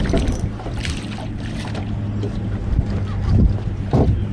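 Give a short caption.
Spinning reel being cranked and rod handling as a crappie is reeled in, with small clicks and ticks over a steady low hum from the boat's trolling motor.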